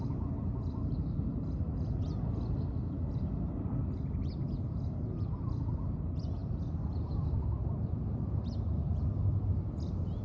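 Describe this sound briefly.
Small birds chirping in quick short notes again and again, over a steady low rumble.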